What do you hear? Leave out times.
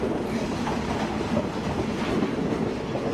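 Diesel railcar sounding its horn in four blasts.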